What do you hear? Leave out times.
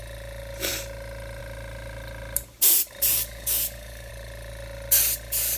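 Small air compressor running with a steady hum while a gravity-feed spray gun gives about a dozen short hissing bursts as it sprays DuraCoat flat black gun coating.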